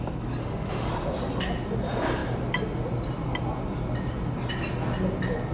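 Metal fork and knife clinking and scraping against a ceramic bowl while noodles are gathered, with a few light sharp clinks spread through, over a steady low room hum.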